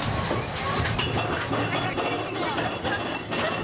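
Amusement-ride car rolling along its track, with a steady rumble and scattered clinks and rattles.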